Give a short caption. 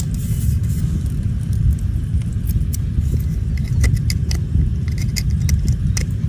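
Metal oyster pick tapping, prying and scraping against rock oyster shells fixed to a boulder, a scatter of sharp clicks and scrapes.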